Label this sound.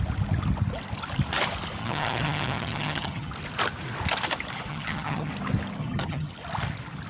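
boat on waves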